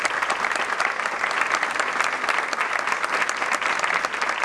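A crowd of people clapping, a steady dense applause that has just broken out.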